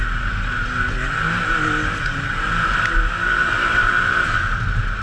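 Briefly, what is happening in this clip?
Can-Am Maverick X3 side-by-side's three-cylinder engine revving up and down while driven over rough trail, with a steady high whine throughout.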